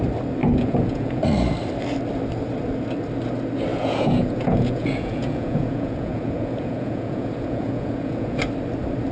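Scattered metal clunks and knocks as a CV axle's outer joint is worked by hand against the front steering knuckle, not yet going in. There are a few single knocks early on and a pair of louder ones about four and a half seconds in, over a steady low hum.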